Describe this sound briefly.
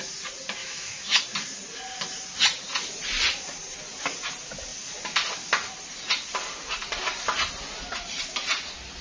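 A small scraper spreading and pressing a paste of wood glue and sanding dust into cracks and knot holes on a wooden board: irregular short scrapes and light taps of the blade on the wood.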